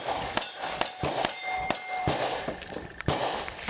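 Single-action revolver shots at steel plate targets, each shot followed by the ring of a struck plate. The shots come roughly every half second for about two seconds, then one more a little after three seconds in.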